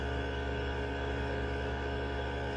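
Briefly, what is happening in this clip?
Mini benchtop centrifuge running at a steady speed: an even electric motor hum and whine made of several constant tones.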